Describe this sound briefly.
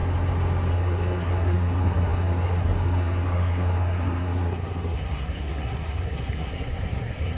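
A truck engine running steadily, heard from inside the cab as a loud low drone.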